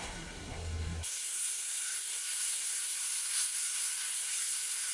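Band saw cutting a thick block of dry beech along the outline of an axe handle: a steady hiss of the blade through the wood, starting about a second in.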